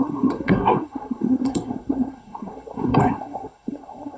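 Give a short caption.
Computer mouse and keyboard clicks, about a dozen scattered single clicks, over an uneven low background rumble.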